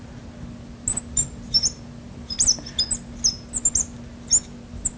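Marker writing on a glass lightboard: short, high squeaks and light ticks of the tip on the glass as words are written, starting about a second in.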